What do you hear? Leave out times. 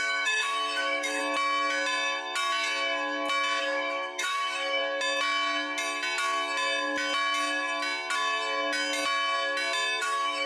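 Full peal (plenum) of three church bells cast in 2004 at the Felczyński foundry in Taciszów, all ringing together.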